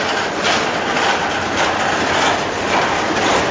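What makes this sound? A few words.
freight train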